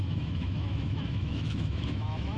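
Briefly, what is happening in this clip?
Steady low rumble of an open-carriage tourist train running along, heard from inside the carriage.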